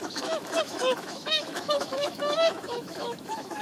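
A flock of whooper swans calling at close range, many short honking calls overlapping one another, with ducks quacking among them.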